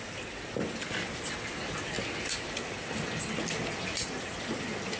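Pork belly sizzling on a round griddle pan, with a few sharp clicks of chopsticks against the pan as the meat is moved; the two loudest clicks come about two and a half and four seconds in.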